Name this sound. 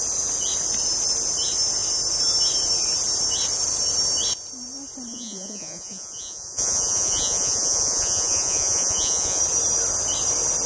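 bulbul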